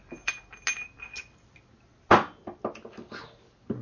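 Steel transmission gears and washers clinking against each other and the steel bench as they are handled and fitted onto a gearbox shaft: several quick ringing clinks in the first second and a half, then one louder knock a little past halfway.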